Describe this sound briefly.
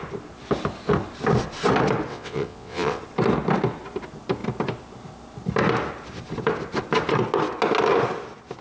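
Plastic push pins being pried out of the plastic floorboard of a 2022 Polaris Ranger 570 SP with a push-pin removal tool: a run of sharp plastic clicks, pops and knocks in irregular clusters.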